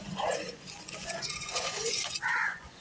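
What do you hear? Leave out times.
Dry, gritty red sand-cement pouring from hands and crumbling over a terracotta clay pot: a grainy hiss packed with small ticks of grit striking the pot and the sand heap. A few short, faint sounds sit in the background.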